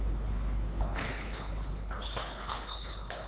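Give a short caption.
Table tennis ball clicking on the table and off the bats in two spells of rapid hits, with a few short high squeaks among them, over a steady low hum.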